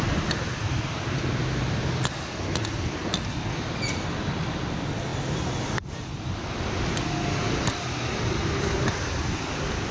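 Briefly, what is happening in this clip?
Busy street traffic made up mostly of motorbikes and scooters: a steady, loud drone of small engines as they pass close by, with a car now and then.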